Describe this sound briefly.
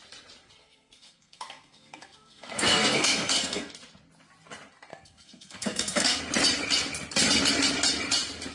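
Dry kibble rattling inside a plastic treat-dispensing feeder as a dog pushes it about on a hard floor, in three bouts with pauses between.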